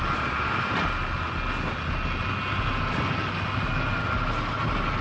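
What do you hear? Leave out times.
Motorbike engine running steadily at cruising speed, heard from the rider's seat with wind buffeting the microphone.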